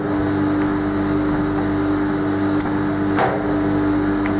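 Steady machine hum with a strong low droning tone, and a single short knock about three seconds in.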